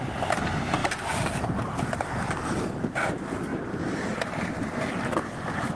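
Skateboard wheels rolling over concrete, with several sharp clacks of the board scattered through.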